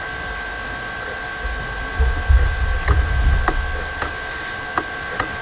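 A few faint, irregular clicks of a stylus tapping and writing on a pen tablet, over a low rumble and a steady faint electrical hum.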